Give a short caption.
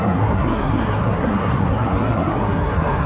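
Golf cart driving along steadily: a continuous low rumble with a faint steady tone above it.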